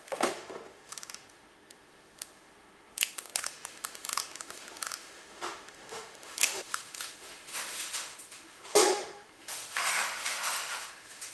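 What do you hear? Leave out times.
Kitchen handling noise: gloved hands squeezing and patting soft cookie dough on a metal sheet pan, with scattered light clicks and taps from a metal scoop and the pan.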